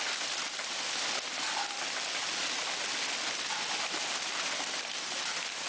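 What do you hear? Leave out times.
Hailstorm: hailstones and heavy rain pelting down steadily on the ground, deck and roof.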